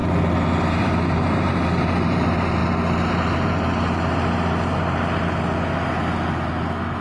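John Deere 4650 tractor's six-cylinder turbo diesel running steadily under load, powering a 3975 pull-type forage harvester chopping alfalfa, with the harvester's cutterhead and blower whirring along with the engine hum. The sound gradually fades.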